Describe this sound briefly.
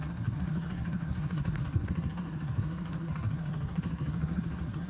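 A sailboat's auxiliary inboard engine running steadily at low speed, giving an even low drone.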